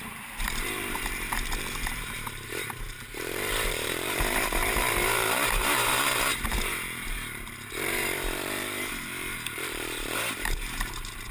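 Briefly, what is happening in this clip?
Pit bike's single-cylinder engine heard from on board, revving up and falling back again and again as it is ridden round a dirt track, with rattles and knocks from the bike over the bumps.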